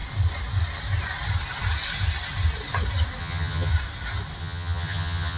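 A small engine running with a steady low thumping, about three beats a second, while a spatula taps lightly against an iron wok a couple of times.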